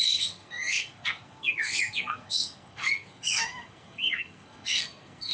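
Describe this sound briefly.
Oriental magpie-robin (kacer, black-breasted form) singing in its rapid, chattering 'ngeriwik' style: a dense string of short, sharp, high calls.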